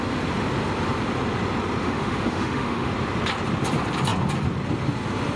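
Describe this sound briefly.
Volvo EC210B excavator's diesel engine running steadily under digging load, its note shifting as the hydraulics work the boom and bucket through frozen dirt.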